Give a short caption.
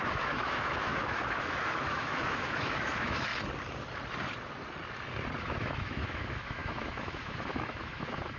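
Rushing wind and road noise from a vehicle travelling at speed behind a cargo truck, buffeting unevenly.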